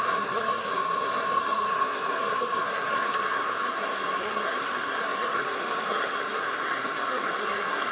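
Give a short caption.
Lodge & Shipley metal lathe running under power, turning down a hex-stock shaft, with a steady high whine made of several tones.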